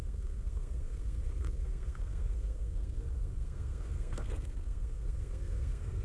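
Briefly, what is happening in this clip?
Wind buffeting a camera microphone just above choppy sea water: a loud, steady low rumble, with a couple of faint clicks.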